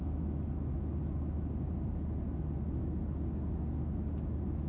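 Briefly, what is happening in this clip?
Steady, loud cabin drone of a Boeing 737-800 airliner in flight: engine and airflow rumble from its CFM56-7B turbofans, heavy in the low end.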